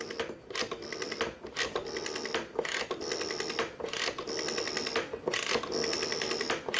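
Rotary dial of a Stromberg Carlson 1543 desk telephone being dialed digit after digit, about seven times. Each pull is followed by the spring-driven return, a whir with pulse clicks, and each return runs a little longer than the one before as the digits get higher. The dial has been cleaned, oiled and adjusted for a smooth return.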